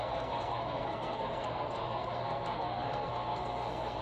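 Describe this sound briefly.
HO scale model passenger train rolling along the track: a steady rumble of metal wheels on rail, sprinkled with light clicks as the cars pass over the rail joints.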